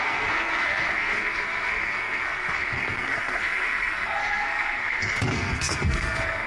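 Steady murmur of an arena crowd. Near the end come a few sharp clicks of a celluloid table-tennis ball striking paddle and table, as a serve is played and the rally opens.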